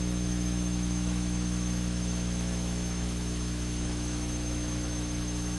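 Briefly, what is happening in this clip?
Steady low electrical hum with a constant thin high whine over a faint hiss, unchanging throughout: the noise of the film transfer rather than any recorded scene sound.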